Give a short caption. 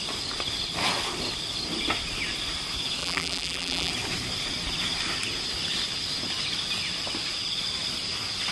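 Steady chorus of forest insects: a shrill, continuous drone in two high pitches.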